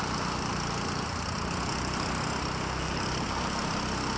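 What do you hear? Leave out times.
Go-kart's small petrol engine running close under the driver, its pitch rising and falling as the throttle goes on and off through the corners.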